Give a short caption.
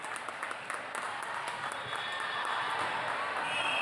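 Din of a large indoor volleyball hall: a volleyball being struck and bouncing on the court, shoes squeaking on the sport floor, and players and spectators calling out, all echoing. Short high tones cut through a few times.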